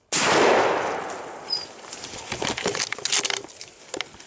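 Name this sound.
burst of noise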